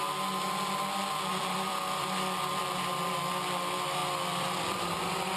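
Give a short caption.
DJI Phantom quadcopter's motors and propellers buzzing steadily in flight, picked up by the GoPro mounted on the drone, with several tones drifting slightly in pitch now and then.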